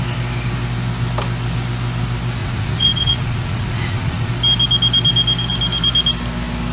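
Magneto timing light (buzz box) beeping: one short beep about two and a half seconds in, then a run of rapid beeps, about six a second, for under two seconds. The tone follows the magneto's breaker points as the magnetos are timed to 25 degrees before top dead center.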